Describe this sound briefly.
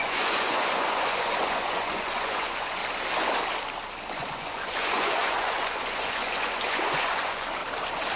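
Small lake waves washing against a gravel shore.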